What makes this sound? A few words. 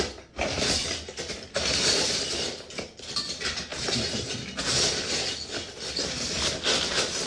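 Lego bricks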